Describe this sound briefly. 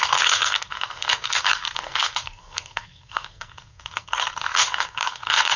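A plastic 3x3 Rubik's cube being turned quickly by hand.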